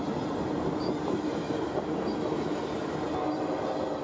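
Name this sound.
freight train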